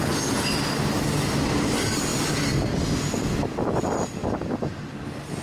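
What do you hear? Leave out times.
Double-stack intermodal train's well cars rolling past, steel wheels squealing with thin high-pitched tones over the rolling rumble.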